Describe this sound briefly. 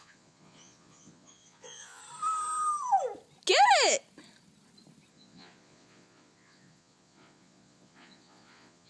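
Wolf-hybrid pup crying and whining in distress over his teddy bear out of reach: high-pitched cries in short bouts with pauses between, several sliding down in pitch.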